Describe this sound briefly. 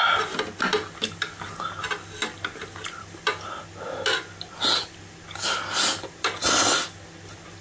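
Ramen noodles being slurped and chewed, with chopsticks clicking and scraping on the thin metal lid of a ramen pot. A few louder slurps stand out among many small taps and mouth sounds.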